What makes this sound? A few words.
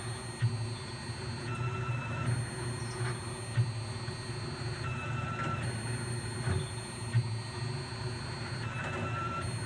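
CNC lathe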